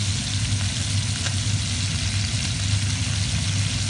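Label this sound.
frying steak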